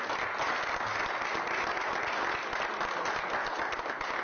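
An audience applauding, a steady clapping of many hands.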